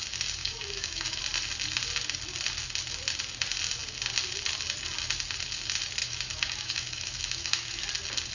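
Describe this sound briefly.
Lumpia (Filipino spring rolls) sizzling steadily as they fry in oil in a stainless steel skillet.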